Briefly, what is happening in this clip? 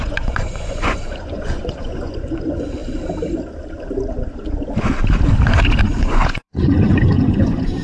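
Underwater sound of scuba diving.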